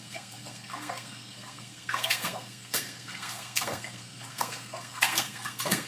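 Bare feet splashing and sloshing in shallow water in a jetted tub, as a series of irregular splashes starting about two seconds in.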